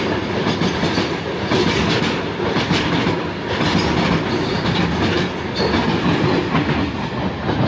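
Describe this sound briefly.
Long goods train of covered freight wagons rolling past at speed: a steady loud rumble with a repeated clickety-clack of wheels over the rail joints.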